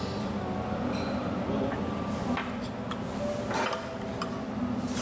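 Metal spoons clinking against heavy soup pots as oxtail soup broth is scooped and tasted, a few sharp clinks over a steady background hum.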